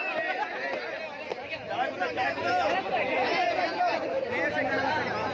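Many voices talking and calling out over one another at once: the chatter of a group of people gathered close together.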